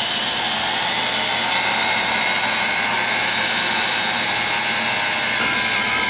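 Flex-shaft rotary tool with a small bit running at a steady high whine while it grinds a bevel into the edge of a foam ski-boot footbed.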